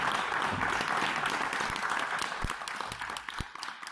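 Applause from a small group of people, fading away over a few seconds into a handful of scattered single claps.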